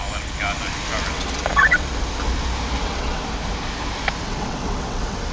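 Train radio received on a handheld scanner: faint speech fragments at the tail of a transmission, a brief pitched chirp about two seconds in, then a steady hiss with a low rumble.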